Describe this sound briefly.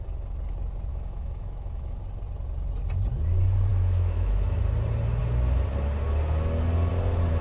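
The mechanically injected diesel engine of a 1992 Toyota Coaster bus, heard from inside the driver's cab.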